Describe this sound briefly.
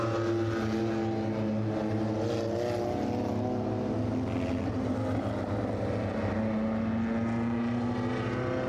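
A pack of dirt-track race cars running laps on a clay oval, several engines revving together, their pitch rising and falling as the cars come past and go away.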